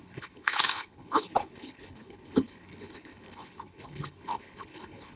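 Eating sounds: a crisp crunch of a prawn cracker about half a second in, then a few short clicks and soft chewing.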